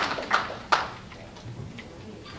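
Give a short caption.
Audience applause trailing off.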